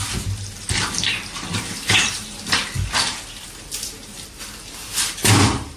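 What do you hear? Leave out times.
Rubber boots stomping and squelching mashed wet food.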